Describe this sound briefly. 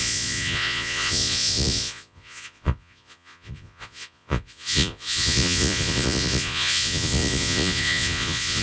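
Sandpaper rubbed by hand back and forth over a steel cleaver blade to take off rust, in three long bouts of rapid scratchy strokes with short pauses between them.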